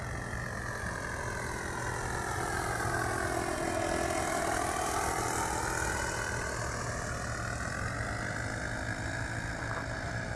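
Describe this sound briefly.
Yellow Piper Cub's propeller engine droning as it flies over.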